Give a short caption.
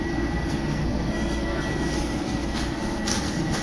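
Interior running noise of a Tokyo Metro Marunouchi Line subway car pulling out of a station: a steady rumble with a constant high whine and a few faint clicks.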